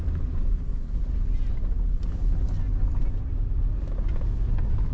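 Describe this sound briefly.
Nissan Patrol's 5.6-litre petrol V8 and the drive heard from inside the cabin while driving.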